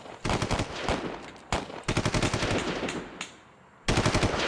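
Rapid automatic gunfire in three bursts, the last one the loudest, coming after a short lull.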